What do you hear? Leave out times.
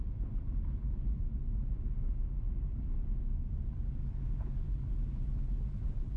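Steady low rumble of a car driving slowly, heard from inside the vehicle: engine and tyre noise.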